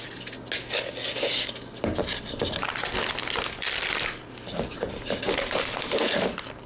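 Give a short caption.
Clear plastic zip-top bags crinkling and rustling as they are handled, with irregular clicks and knocks from plastic supplement tubs, their lids and a scoop while pre-workout powder is scooped out.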